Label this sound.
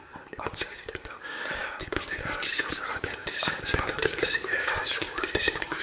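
whispering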